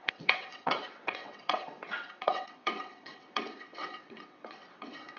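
Wooden spatula stirring and scraping crushed nutmeg roasting in a non-stick kadai: a steady run of strokes, about two or three a second, each with a brief ring from the pan.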